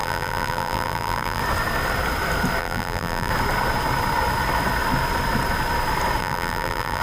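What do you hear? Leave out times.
Steady underwater drone of an idling boat engine, heard through an underwater camera housing.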